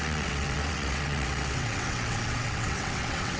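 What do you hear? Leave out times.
Engine of the tree crew's equipment running steadily.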